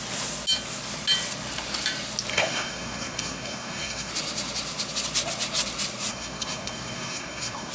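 A paintbrush clinking twice against a glass water jar, with a short ring each time, then a run of faint, quick, scratchy watercolour brush strokes on paper.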